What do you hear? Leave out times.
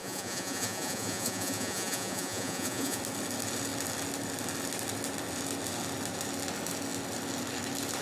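Stick (shielded metal arc) welding arc with a 7018 electrode on DCEP, crackling steadily as the hot pass is run around steel pipe, with a steady hum underneath.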